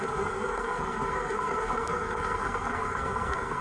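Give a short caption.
Gauge 1 model train running on its track.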